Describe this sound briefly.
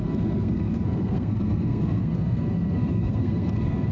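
Cabin noise of a Boeing 737-800 rolling on the ground.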